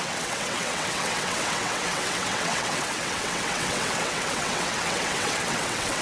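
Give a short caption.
Water pouring steadily from a split-bamboo pipe onto rocks, over a rushing forest stream.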